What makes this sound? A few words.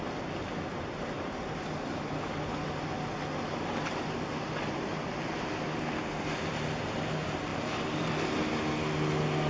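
motorboat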